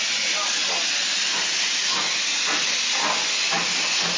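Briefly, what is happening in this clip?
Steam locomotive venting steam in a loud, steady hiss, with people's voices faint behind it.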